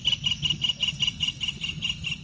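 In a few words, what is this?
animal call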